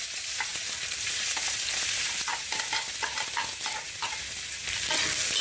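Diced bell peppers, onion and carrot sizzling in hot oil in a wok, with a spatula scraping and clicking against the pan as they are stirred. The sizzle swells near the end.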